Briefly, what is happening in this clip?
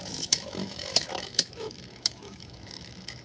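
Two Beyblade Burst tops, Inferno Salamander and Union Achilles, spinning in a plastic stadium and clacking together.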